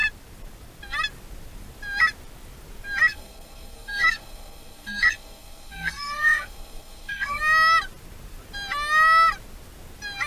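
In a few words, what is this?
goose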